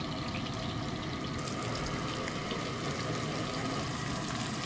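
Squid sizzling in a frying pan over the steady hiss of a portable gas burner's flame.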